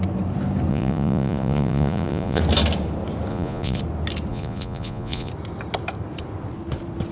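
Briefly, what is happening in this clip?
Hand tools on the front crankshaft seal of a CAT C15 diesel engine.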